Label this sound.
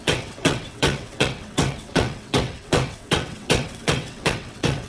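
power hammer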